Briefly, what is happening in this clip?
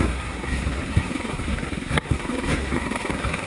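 Rescue helicopter hovering close overhead: a steady, loud rotor and engine noise, with the rotor downwash buffeting the microphone.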